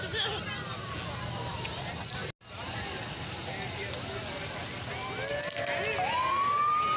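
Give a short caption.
An emergency-vehicle siren wailing in a parade over crowd chatter.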